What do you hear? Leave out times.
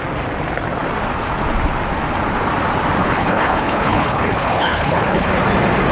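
Mercedes-Benz tour coach approaching and pulling up to the kerb.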